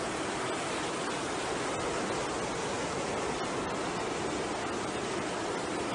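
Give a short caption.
Steady rush of breaking surf and foaming waves along a beach.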